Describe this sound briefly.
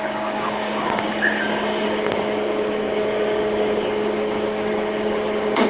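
Steady electrical hum from a running Siemens MS5 traffic signal controller cabinet.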